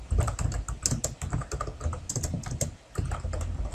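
Typing on a computer keyboard: a run of quick keystrokes, with a brief pause about two thirds of the way through.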